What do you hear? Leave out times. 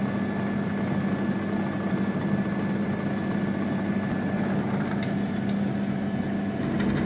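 Mini milling machine running steadily, its spindle motor giving a constant hum with a high whine.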